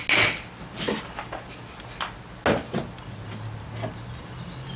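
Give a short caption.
Ball-peen hammer striking a rough cast-iron cylinder head casting, driving it onto transfer screws so their points dimple the iron to mark the hole centres. A few spaced blows.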